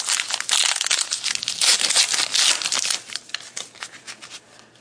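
A 2012 Topps Gypsy Queen card pack wrapper crinkling loudly for about three seconds as it is handled open. Quieter rustling follows as the stack of cards is slid out of the wrapper.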